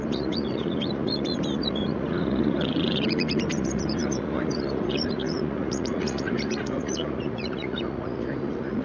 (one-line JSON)
{"title": "Feock, Cornwall, UK - Robin Singing In Trelissick Gardens", "date": "2013-03-04 11:33:00", "description": "A robin came and sat and sang about two feet away from us while we were gathering sounds in Trelissick Garden. It's hard to believe that all of these sounds and pitches come from one tiny bird!", "latitude": "50.22", "longitude": "-5.03", "altitude": "45", "timezone": "Europe/London"}